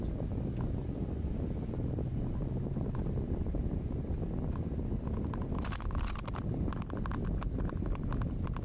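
Steady rumble of a car driving, heard from inside the cabin. About five and a half seconds in, a run of rapid, irregular clicks and rattles starts and keeps going.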